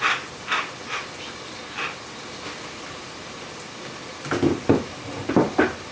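Wooden pepper mill grinding in a few short twists over chicken sizzling in a pot, followed by a few louder knocks about four and a half seconds in.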